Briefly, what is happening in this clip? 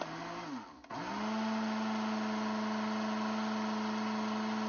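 Countertop blender motor running with a full glass jar of papaya juice.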